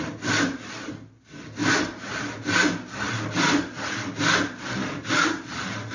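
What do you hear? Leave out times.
Hand rip saw ripping a softwood board lengthwise, cutting out a leg blank.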